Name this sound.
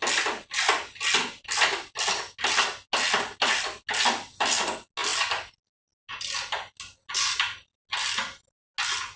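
ratchet wrench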